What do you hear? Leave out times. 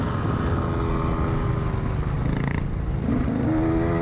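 Enduro dirt bike engine pulling up in pitch and dropping back again and again as it accelerates and shifts on the trail, over a steady low rumble.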